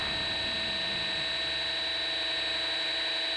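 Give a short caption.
RC helicopter's motor and rotors running in flight, heard close-up from a camera mounted on the helicopter: a loud, steady whine over a rushing noise.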